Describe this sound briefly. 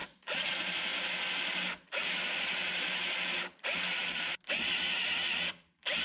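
Drill turning a spot weld cutter in repeated bursts, started and stopped again and again as it cuts out spot welds in the car body's sheet metal.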